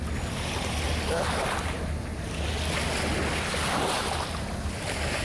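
Small waves washing at the water's edge, with wind rumbling steadily on the microphone.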